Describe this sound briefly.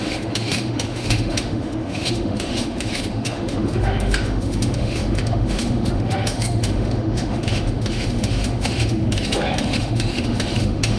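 Metal vegetable peeler scraping strips off a broccoli stalk, a dense, irregular run of short scraping strokes, over a steady low hum.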